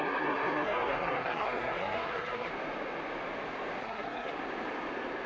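Boeing 777 twin jet engines roaring as the airliner decelerates on the runway after landing, with a steady rushing noise that is loudest about half a second in and eases a little toward the end.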